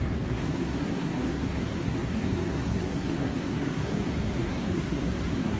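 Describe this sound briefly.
Steady rushing of river water pouring over a low dam: an even, unbroken noise, heaviest in the low range.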